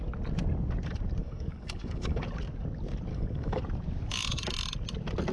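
Wind buffeting the microphone and water moving around a fishing kayak, with scattered small knocks and clicks from the kayak's gear. A brief hiss cuts in about four and a half seconds in.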